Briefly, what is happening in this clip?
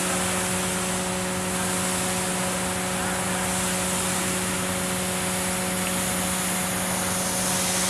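Fiorentini EcoSmart ride-on floor scrubber-dryer running, its brush and suction motors giving a steady hum under a broad hiss.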